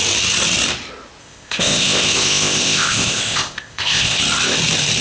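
Tiny electric drive motor and gears of a 1:60-scale mini RC VAZ-2106 wagon running at speed on linoleum, a high buzzing whine. It cuts out twice as the throttle is let off, about a second in for under a second and again briefly past the middle, then comes straight back.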